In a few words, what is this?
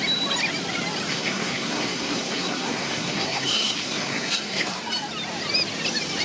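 vehicle horn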